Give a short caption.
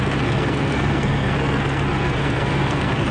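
Aircraft engine and propeller running steadily, heard from a camera on board in flight: an unbroken low hum that does not change in pitch.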